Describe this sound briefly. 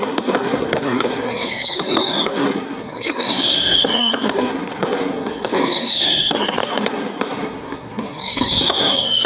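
Fireworks display: a dense, unbroken string of bangs and crackling.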